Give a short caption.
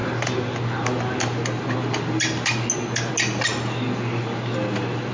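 Screwdriver working the screws of a Makita 2414 chop saw's plastic switch handle.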